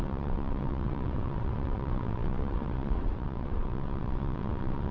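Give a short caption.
BMW 220d xDrive F44 Gran Coupe cruising: a steady rumble of tyres, wind and its diesel engine, with a faint steady high tone running through it.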